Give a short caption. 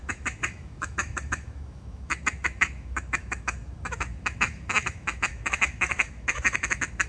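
A Black River Black Monster keyhole duck call being blown, giving duck quacks.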